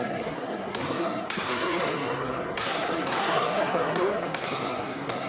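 Badminton rackets hitting a shuttlecock in a rally: a string of sharp strikes, roughly one a second, each echoing in a large gym hall.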